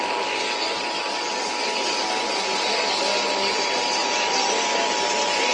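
Emergency Alert System two-tone attention signal, a steady dual tone heard through a small AM radio's speaker over a bed of AM static hiss. The tone cuts off suddenly near the end, leaving only the hiss.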